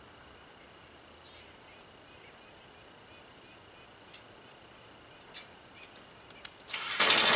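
A few faint metal clicks, then near the end a power drill driving a screw to fasten a clamp on the steel pipe frame: one loud rattling burst lasting under a second.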